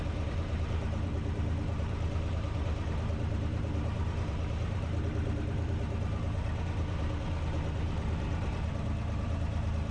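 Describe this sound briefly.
Universal U445 DT tractor's diesel engine running steadily, heard from inside its cab while pulling a trailer loaded with firewood.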